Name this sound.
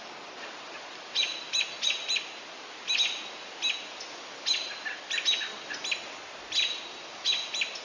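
robin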